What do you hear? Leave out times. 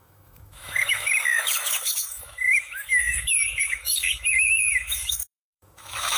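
Recorded baby-bird chirping played from the sound book's small speaker.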